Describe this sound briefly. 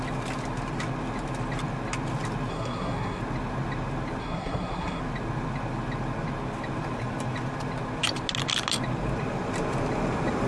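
Semi truck's diesel engine running steadily, heard from inside the cab.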